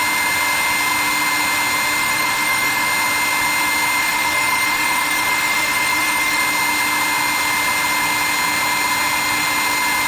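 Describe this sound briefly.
High-speed spindle of a CNC milling machine, turning at about 20,000 rpm, running with a steady whine made of several constant tones while it drills holes in a printed circuit board with a 0.6 mm solid-carbide drill.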